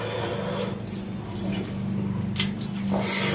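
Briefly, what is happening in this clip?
Wet squishing and smacking of a hand mixing and squeezing rice with mustard gravy on a plate, and of chewing, with many small wet clicks.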